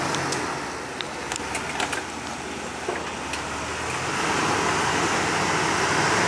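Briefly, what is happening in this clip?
2003 Jeep Wrangler Rubicon's 4.0-litre straight-six running at low revs as it crawls along a muddy trail.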